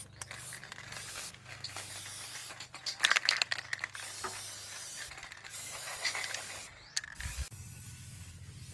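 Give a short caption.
Intermittent clatter and scraping from hand work on a metal machine.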